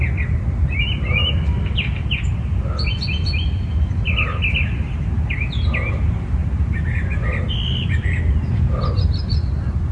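Birds chirping in short, repeated high calls throughout, over a steady low background rumble.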